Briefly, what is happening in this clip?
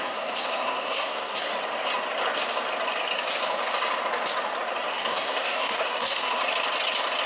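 Steam-hauled train running past.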